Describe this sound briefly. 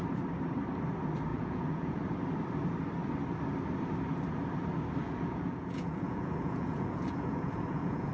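Steady cabin drone of an Airbus A321-231 in cruise, heard inside the cabin: airflow and IAE V2500 engine noise, with a thin steady whine running through it.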